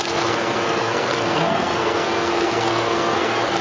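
Steady machinery hum with a constant low drone, and a plastic packet of coffee premix crinkling briefly at the start as it is handled.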